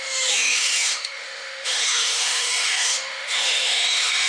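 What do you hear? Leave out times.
Thickness planer of a combination woodworking machine running with a steady motor hum while wooden boards are fed through in several passes, each pass a loud burst of planing noise from the cutterhead, with the hum dipping slightly in pitch under load.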